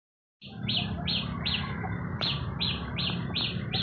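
After a brief silence, a bird calls with a short chirp repeated evenly about three times a second, over a low steady hum.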